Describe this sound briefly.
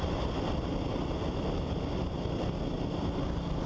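Kawasaki Vulcan 900 Classic's V-twin engine running at a steady cruise under a heavy, even rush of wind.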